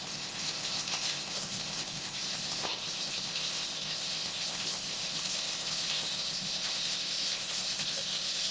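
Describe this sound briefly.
Green peas frying in hot oil in a non-stick wok: a steady sizzle.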